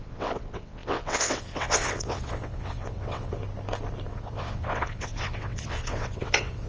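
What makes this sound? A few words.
eating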